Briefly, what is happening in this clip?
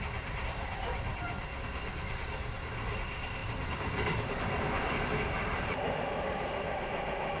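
Ride noise inside a moving electric train: a steady rumble of wheels on rails, with a whine that slowly falls in pitch.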